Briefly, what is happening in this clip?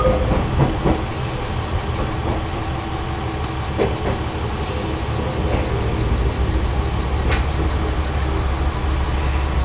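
Amagi Railway diesel railcar running along jointed track, heard from the cab.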